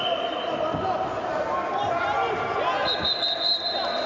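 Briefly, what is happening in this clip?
Indistinct voices echoing in a large wrestling arena.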